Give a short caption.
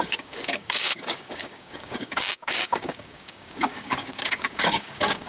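Scattered clicks, taps and clanks of steel tubing and clamps being handled, set and tightened on a welded steel frame.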